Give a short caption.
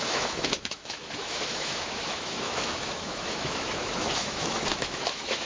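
Loud rushing and churning water pouring through a concrete channel past steel baffle panels.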